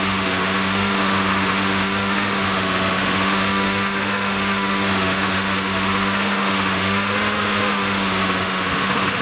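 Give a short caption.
Ryobi PBC 3046YE strimmer's two-stroke engine idling with its air filter off and the carburettor bare.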